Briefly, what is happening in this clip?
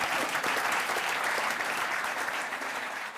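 Audience applauding.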